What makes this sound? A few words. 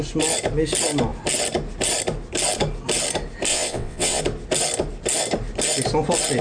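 ratchet wrench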